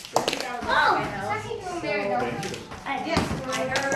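A soccer ball kicked barefoot in a room, a sharp thud about half a second in, with another knock near the end. Children's voices call out excitedly in between.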